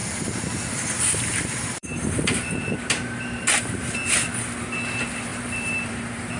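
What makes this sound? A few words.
reversing alarm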